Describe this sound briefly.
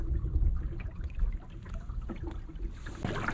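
Low wind rumble on the microphone.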